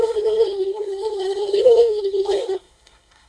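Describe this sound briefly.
High-pitched laughter from a voice playing the doll characters.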